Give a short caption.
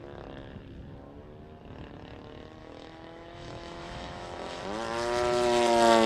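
Radio-controlled model airplane flying overhead, its engine and propeller droning steadily.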